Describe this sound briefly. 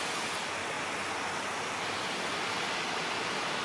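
Steady rushing noise of passenger train coaches rolling past on the rails.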